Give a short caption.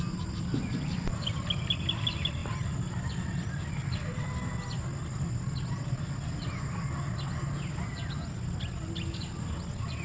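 Rural outdoor ambience: scattered short calls from birds and chickens over a steady low rumble.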